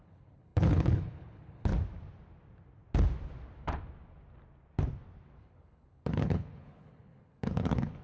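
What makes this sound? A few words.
fireworks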